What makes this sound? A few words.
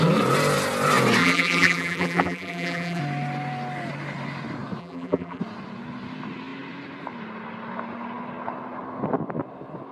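car engine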